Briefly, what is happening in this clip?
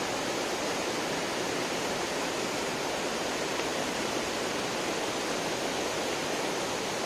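Mountain river rushing over boulders in white-water rapids: a steady, even rush of water.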